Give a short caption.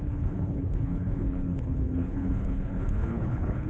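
Snowmobile's 800cc two-stroke engine running under throttle on a trail, its revs rising and falling again and again. The throttle is briefly let off a few times, the engine note dropping before it picks up again.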